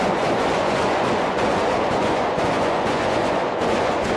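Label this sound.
firecrackers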